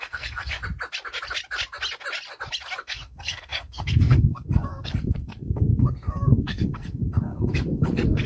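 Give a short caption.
A partridge calling: long runs of rapid, repeated clucking notes.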